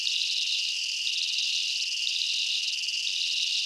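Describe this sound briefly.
A steady, high-pitched chorus of insects chirring, with a slow, regular pulse running through it.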